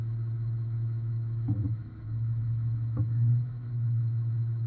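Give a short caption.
Heavy tow truck's engine running with a steady low hum.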